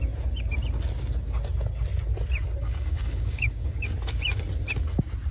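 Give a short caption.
Newly hatched ducklings peeping: scattered short, high chirps over a steady low rumble.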